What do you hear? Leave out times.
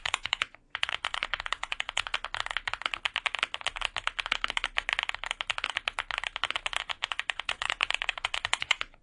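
Fast typing on a QK65 gasket-mount custom mechanical keyboard with lubed Moondrop tactile switches, an aluminium plate and GMK keycaps.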